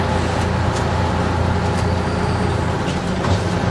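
Fire truck's engine and road noise heard from inside the cab while driving, a steady low rumble with a few faint clicks and rattles.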